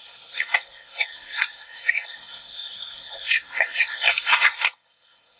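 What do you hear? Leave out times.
Computer keyboard keys clicking as a command is typed: irregular keystrokes.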